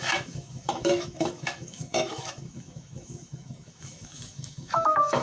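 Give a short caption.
Chopped green chillies being tipped off a plate into hot oil in a steel pot.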